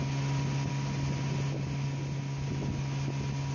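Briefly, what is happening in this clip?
1954 Evinrude 5.5 hp outboard motor running steadily under way, pushing the boat along at a constant speed, with some wind on the microphone.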